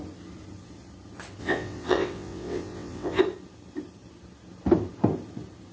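Stainless steel kitchen pots and utensils knocking and clinking: a string of scattered sharp metallic knocks, the loudest about three and a half seconds in and two heavier ones a little later.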